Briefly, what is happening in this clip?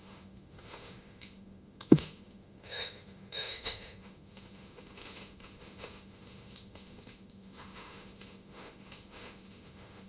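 Dried cow-dung seal being chipped and scraped off the top of a clay pot with a metal tool.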